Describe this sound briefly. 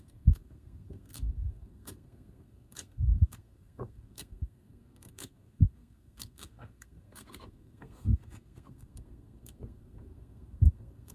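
Glossy pages of a thick photobook being turned by hand: quiet, irregular paper clicks and soft thumps as each page is flipped and laid down.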